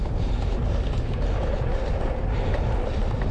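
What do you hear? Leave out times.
Steady wind rumble on the microphone of a camera riding on a mountain bike at race speed, mixed with the rolling noise of knobby tyres on gravel and grass.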